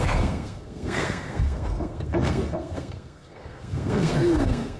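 Rustling and soft thumps of people moving on a sofa: cushions and clothing shifting in several short bursts, with a brief falling vocal sound a little past four seconds in.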